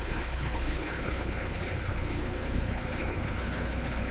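Kubota BX23S tractor's three-cylinder diesel engine running steadily as the backhoe is worked, with a thin high whine that fades out about two seconds in.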